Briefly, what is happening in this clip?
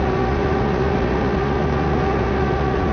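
Yamaha R1's crossplane inline-four, fitted with a Competition Werkes exhaust, running at freeway speed.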